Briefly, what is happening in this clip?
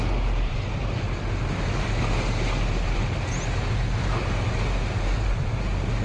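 Wind buffeting a hood-mounted GoPro on a moving Honda Civic: a steady, loud low rumble with road and tyre noise beneath.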